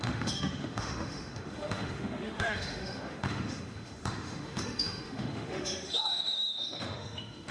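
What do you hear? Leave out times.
Basketball game sounds echoing in a gymnasium: a ball bouncing on the hardwood floor, sneakers squeaking, and voices of players and spectators.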